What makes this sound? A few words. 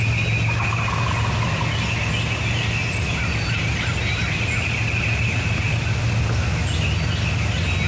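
wild turkey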